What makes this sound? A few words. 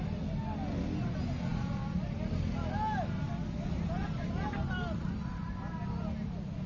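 motorcycle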